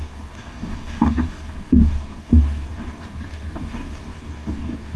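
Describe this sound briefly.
Kayak paddling.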